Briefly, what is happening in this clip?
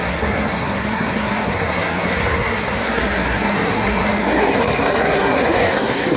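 Praga V3S trial truck's engine working under load as the truck climbs a steep sandy slope, its pitch wavering with the throttle. It settles to a lower, steadier note for a while.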